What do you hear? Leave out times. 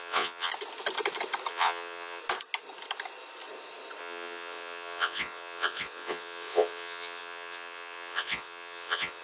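Computer keyboard and mouse clicking in scattered, irregular taps over a steady faint hiss.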